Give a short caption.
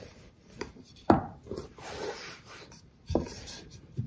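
Rolling pin working dough on a wooden cutting board: a run of uneven knocks and rolling rubs.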